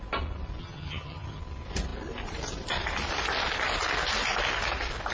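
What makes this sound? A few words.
snooker balls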